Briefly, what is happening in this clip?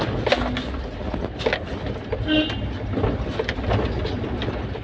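Mahindra Bolero pickup's cab on the move: steady engine and road rumble with frequent rattles and clunks from the cab and load bed.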